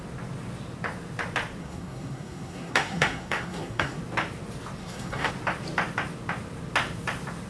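Chalk tapping and scratching on a chalkboard as an equation is written: a few separate taps, then quick runs of sharp clicks with short pauses, the loudest near the end. A steady low hum runs underneath.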